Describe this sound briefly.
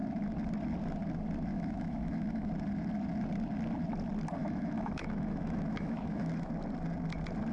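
Steady loud rumble of a rigid, unsuspended mountain bike rolling over a gravel and dirt trail, picked up by a camera riding on the bike, with many small clicks and rattles from gravel and trail bumps.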